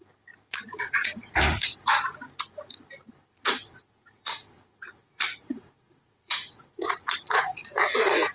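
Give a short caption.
Close-miked chewing and mouth sounds of a person eating with her fingers: irregular wet smacks and crisp clicks.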